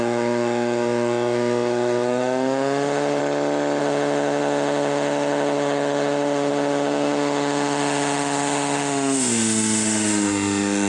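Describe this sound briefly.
Portable fire pump's engine running hard at high revs, a loud steady note.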